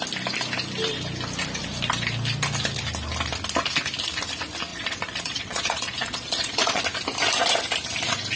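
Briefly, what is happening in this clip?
A perforated metal skimmer scraping and clinking against a metal wok as fried food is stirred and scooped out, with many short sharp clicks over a steady sizzle of hot oil.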